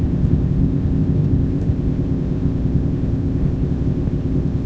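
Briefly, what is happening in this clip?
Boeing 737 jet engines heard from a cabin window seat over the wing, spooling up to takeoff power.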